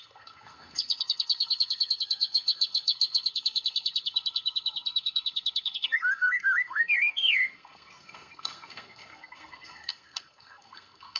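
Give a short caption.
White-rumped shama (murai batu) giving its fast rattling kretekan call, the rattle used to provoke rival shamas into singing. There are several runs of rapid repeated notes.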